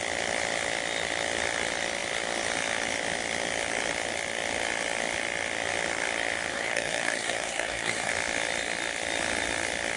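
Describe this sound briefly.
Welding arc on aluminum, burning as a continuous steady buzz while a bead is laid down.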